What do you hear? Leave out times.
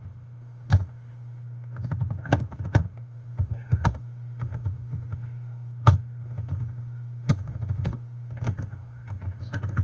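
Typing on a computer keyboard: irregular keystrokes in short bursts with pauses between, over a steady low hum.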